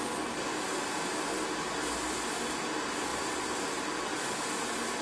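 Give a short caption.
UV flatbed inkjet printer running while printing on a large clear plastic sheet: a loud, steady mechanical whir and hiss as the print-head carriage travels, with a thin steady tone and a regular pulsing in the high hiss.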